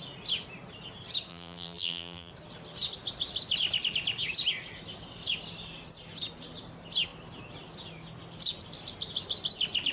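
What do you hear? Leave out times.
Wild songbird singing.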